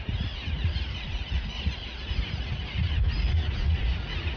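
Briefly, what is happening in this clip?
Birds calling continuously in a dense chorus, with low rumbles of wind buffeting the microphone a few times.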